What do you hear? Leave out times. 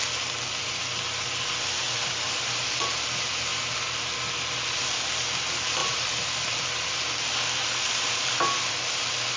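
Sliced Napa cabbage sizzling steadily in oil in a ceramic nonstick pan as it is stir-fried with a wooden spatula.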